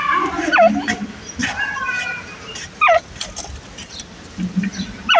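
Francolin calls: a drawn-out, slightly falling call at the start, then three short downward-sweeping calls about two and a half seconds apart, with soft low clucks between.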